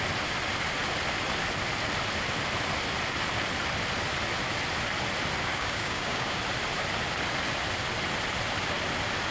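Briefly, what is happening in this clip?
Small creek waterfall pouring over a low wooden weir: a steady rushing of falling water that grows gradually louder.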